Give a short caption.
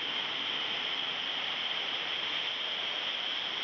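Whitewater pouring over a river weir and churning in the stopper wave below it: a loud, steady rush of water that never lets up.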